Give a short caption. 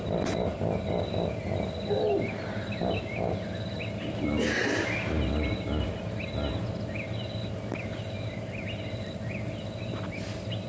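Common hippopotamus calling.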